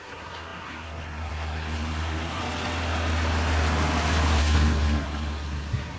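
A Rhaetian Railway electric train approaching on snow-covered track: a low rumble and rushing noise that grows louder to a peak about five seconds in, then eases slightly.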